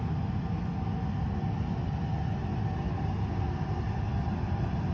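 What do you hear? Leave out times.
Road sweeper truck running at crawling speed as it sweeps the gutter: a steady, loud drone from its engine and sweeping gear, mixed with passing road traffic.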